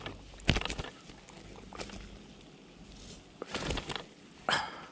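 A few short, irregular knocks and rustles from handling a freshly netted carp in the landing net.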